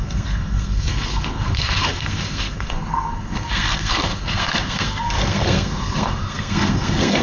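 Light, scattered scrapes and taps from a template being handled and pressed against the truck's sheet-steel firewall, over a steady low hum.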